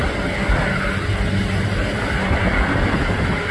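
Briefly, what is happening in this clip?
A flight of three small military helicopters passing at a distance, their rotors giving a steady low beat over the drone of the engines.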